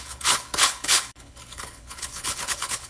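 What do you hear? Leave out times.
Peeled apple being grated on a metal grater, with a rasping stroke for each pass.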